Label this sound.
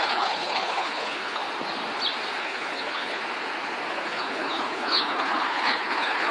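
bird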